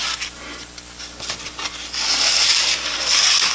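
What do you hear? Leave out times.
A plastic scraper being dragged through wet Woodland Scenics Smooth-It plaster to spread and level it over a taped model roadway.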